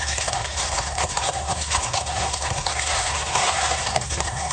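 Handheld electric drink mixer switched on, its motor whining steadily while the whisk churns the drink in a plastic cup, with liquid sloshing and small clicks against the cup.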